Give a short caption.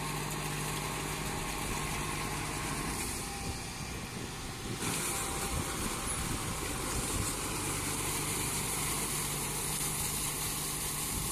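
Kubota MU5501 tractor's four-cylinder diesel engine running under load as it pulls a rotary tiller through deep paddy mud.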